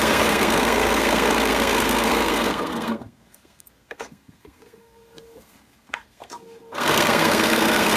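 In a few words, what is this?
sewing machine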